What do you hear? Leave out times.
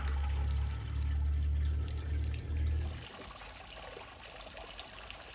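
Water pouring from a bowl through a metal colander into a bucket as soaked rice is drained. There is one long pour.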